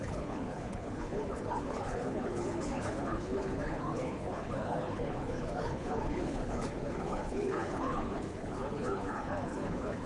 Vetrinjska ulica, Jurčičeva ulica, Maribor, Slovenia - corners for one minute
one minute for this corner - vetrinjska ulica and jurčičeva ulica